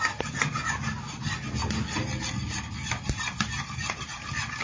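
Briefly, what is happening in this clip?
A spoon beating eggs in a small steel bowl.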